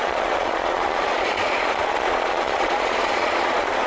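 Steady road and tyre noise of a car cruising at highway speed, heard from inside the cabin.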